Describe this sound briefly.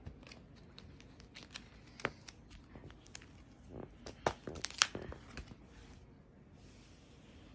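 Plastic card-sleeve pages of a trading card binder being turned and handled: irregular crinkling with scattered sharp clicks as pages flip and fingers run over the sleeves.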